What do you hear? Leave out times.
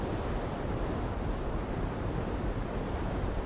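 Nafakhum waterfall on the Sangu river in monsoon flood: a large volume of muddy water pouring over the falls and rushing downstream in a loud, steady roar heavy in the low end.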